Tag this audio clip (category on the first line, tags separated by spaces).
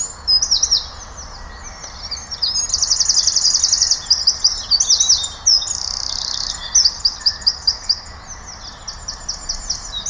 Soundscapes > Nature
meadow soundscape alice-holt-forest phenological-recording nature natural-soundscape field-recording